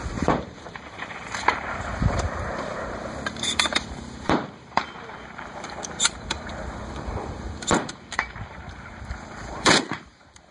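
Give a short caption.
Gunshots from a competitor firing through a multigun stage.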